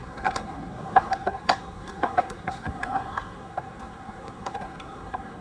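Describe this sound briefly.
Light metallic clicks at an irregular pace, some with a brief ring, as a 6 mm Allen key works the front fork's axle pinch bolts loose.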